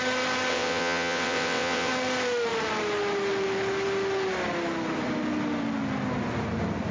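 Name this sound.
airboat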